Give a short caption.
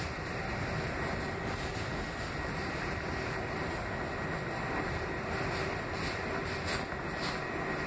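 Kawasaki R188 subway car running on elevated track, heard from inside: steady wheel and running noise with a thin, steady high whine and a lower hum.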